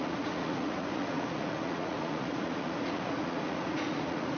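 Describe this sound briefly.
Steady rushing noise of a glassblowing hot shop's gas-fired glory holes and furnaces, mixed with fans and exhaust hoods, with a constant low hum. A few faint taps of tools are heard.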